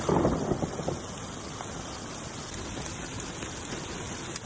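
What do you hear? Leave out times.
Heavy rain pelting onto flooded roads, a steady hiss.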